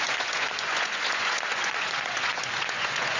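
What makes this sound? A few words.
applause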